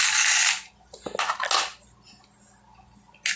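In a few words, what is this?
RC car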